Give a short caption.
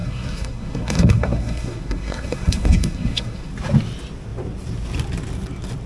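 Handling noise from a wire-framed mesh crab pot and a mud crab being shaken out of it onto the boat's carpeted deck.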